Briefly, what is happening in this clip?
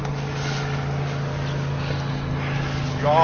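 Boat engine running steadily with a low, even hum, with wind noise on the microphone.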